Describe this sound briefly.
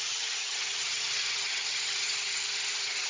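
Electric tube sander, an angle grinder fitted with a belt polishing attachment, running with a 400-grit belt on a 5/8-inch stainless steel bar to sand out dents left by the press. A steady, loud motor whine over the hiss of the abrasive belt.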